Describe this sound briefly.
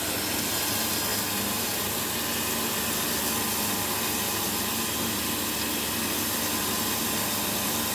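Coffee-processing machine running steadily, a constant motor hum with an even mechanical whirr and hiss.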